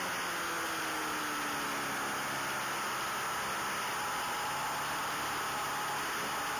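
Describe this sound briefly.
Onboard sound of a racing motorcycle engine at speed.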